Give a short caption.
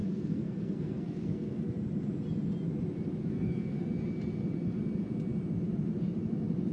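Cabin noise of a Boeing 737-500 in flight, heard from a window seat beside the wing and its CFM56 engine: a steady, even low roar.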